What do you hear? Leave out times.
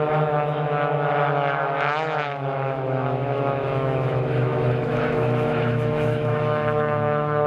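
Extra 300 aerobatic planes' piston engines and propellers droning overhead, with more than one aircraft heard at once.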